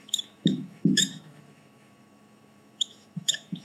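Marker pen squeaking and tapping on a whiteboard in short strokes while writing, with a pause of about a second and a half in the middle.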